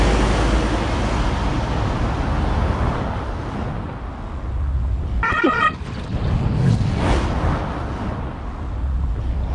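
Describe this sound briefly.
Road traffic.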